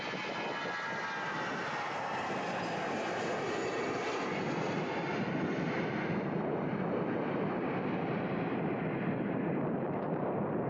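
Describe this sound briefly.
Airbus A320-214's CFM56 jet engines at take-off thrust as the airliner lifts off and climbs away.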